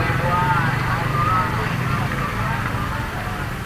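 A vehicle engine running steadily at low revs, with the faint chatter of a crowd of people.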